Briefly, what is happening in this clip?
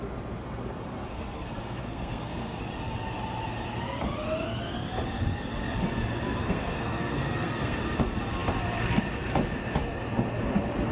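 Meitetsu 3300-series electric train departing from the platform. It stands running with a steady low hum.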